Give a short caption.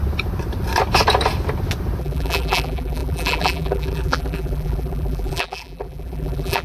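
Knife chopping cherry tomatoes on a wooden chopping board: irregular taps of the blade against the board, over a low steady rumble. The sound breaks off briefly a few times.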